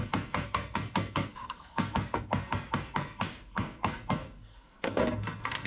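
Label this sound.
hammer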